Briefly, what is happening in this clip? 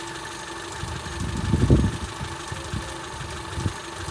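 1983 Triumph Acclaim's twin-carburettor 1.3-litre Honda E-series (EN4) four-cylinder engine idling steadily. A few brief low rumbles sound over it.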